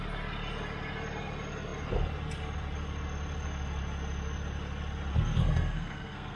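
Mitsubishi Pajero's engine running at low revs as the 4WD crawls up a rock step. There is a short knock a little under two seconds in, and a brief louder surge of engine noise about five seconds in.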